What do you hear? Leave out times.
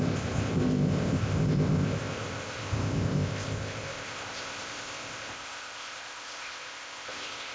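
Steady rain with thunder.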